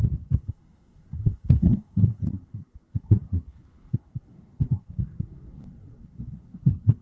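Irregular soft low thumps with a few sharper clicks, about two to three a second, with a short pause about half a second in, heard over a video-call microphone.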